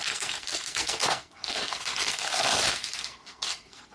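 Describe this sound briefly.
Plastic packaging bags and foam inserts crinkling and rustling as PC parts are unwrapped, with cardboard box flaps being opened. The rustling comes in irregular handfuls with brief pauses.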